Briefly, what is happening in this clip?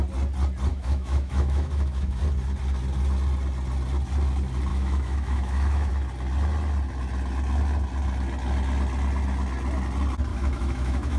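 A car engine idles with a strong, pulsing low rumble.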